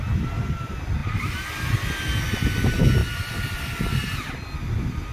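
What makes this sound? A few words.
fishing reel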